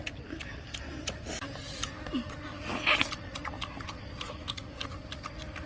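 People eating cooked fish with their fingers: repeated wet lip smacks and chewing clicks, with one louder breathy mouth noise a little over two and a half seconds in.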